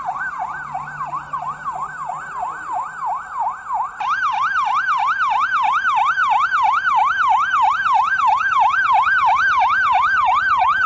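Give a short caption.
Police siren sounding in a fast, continuous warble.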